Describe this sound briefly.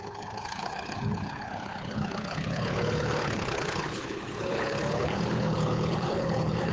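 Front-loader tractor's diesel engine working under load, revving up and falling back several times as the bucket scoops and lifts.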